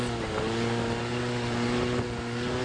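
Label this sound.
boat engine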